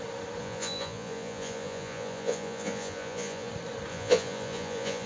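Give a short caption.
Diced onion and tomato sizzling in oil in a stainless steel pan, with a metal slotted spatula clinking and scraping against the pan in sharp, irregular taps as the tomatoes are pushed in and stirred. A steady hum runs underneath.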